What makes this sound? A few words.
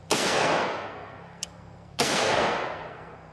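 rifle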